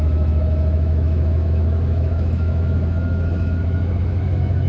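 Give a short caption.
City transit bus under way, its engine rumbling low.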